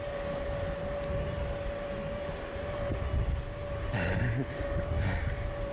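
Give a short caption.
Electric bike's motor whining at one steady pitch under low wind rumble on the microphone.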